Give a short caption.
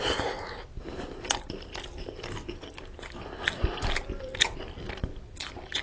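Close-up eating sounds of a person eating chicken curry and rice by hand: biting meat off chicken drumsticks and chewing, with many quick sharp mouth clicks and smacks throughout.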